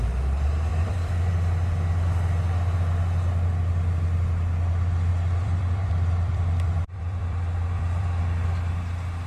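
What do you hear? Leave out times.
Heavy diesel engines of a crawler bulldozer and a dump truck running loudly, the low engine note shifting as the bulldozer takes up and eases off load while pushing soil.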